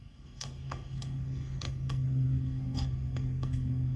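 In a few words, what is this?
control panel buttons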